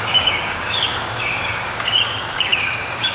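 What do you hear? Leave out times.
Songbirds singing at dawn.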